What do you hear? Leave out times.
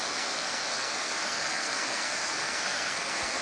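A shallow stream runs over stones and gravel in a steady rush of water.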